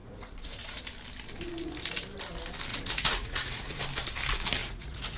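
Foil trading-card pack wrapper crinkling and tearing as it is opened by hand. The crackling starts about half a second in and is loudest in the second half.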